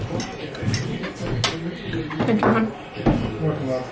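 Television broadcast of an American football game in the background, mostly commentators' voices, with a few sharp clicks of a fork on a plate and a louder clatter about two and a half seconds in.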